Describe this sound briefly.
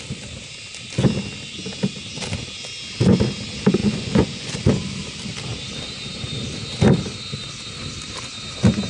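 Scattered light knocks of dried corn ears being handled over a steady high insect drone.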